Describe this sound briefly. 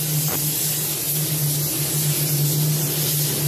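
Compressed-air spray gun hissing steadily as it lays a wet coat of clear coat on a car's body panels, over a steady low hum.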